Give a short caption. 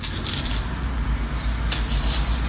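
Clicks and scrapes of a metal test probe and a hand working over a ceiling fan's copper-wound stator while its coils are checked for a break.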